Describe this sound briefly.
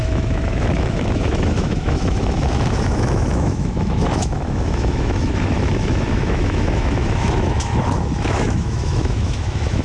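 Go-kart engine running hard, its pitch repeatedly rising and falling as the revs build and drop through the corners. Heavy wind rumble on the onboard camera's microphone covers it, with a few sharp clicks along the way.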